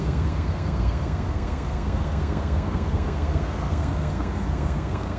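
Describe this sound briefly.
Steady low rumble of outdoor background noise.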